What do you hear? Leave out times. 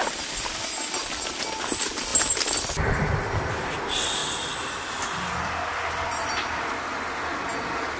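A flock of goats and sheep moving along a stony path.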